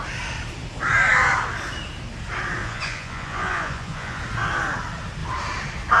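Crows cawing repeatedly in woodland, about one harsh call a second, with the loudest calls about a second in and near the end.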